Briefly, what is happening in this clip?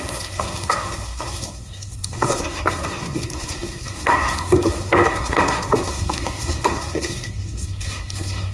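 Hand tools working on an old wooden desk frame: scattered scraping and clicking.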